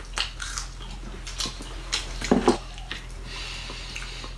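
A person chewing and biting food close to the microphone, eating pork knuckle with raw garlic: scattered small clicks and crunches of the chewing.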